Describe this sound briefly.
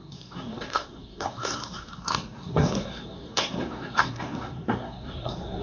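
Close eating sounds of a person biting and chewing cooked chicken legs and chicken feet held in the fingers: frequent crunches, bites and mouth smacks.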